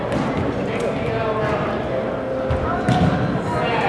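Indoor volleyball game sounds: overlapping voices of players and spectators, with scattered sharp thumps of the ball being played and shoes on the hardwood court.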